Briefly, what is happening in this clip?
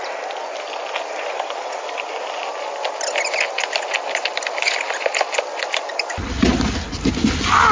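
Snowboard scraping and crackling over icy, crusted snow as it comes down to the rail.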